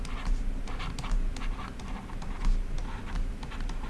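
Stylus writing on a tablet screen: a faint run of light, irregular taps and short scratches as words are handwritten.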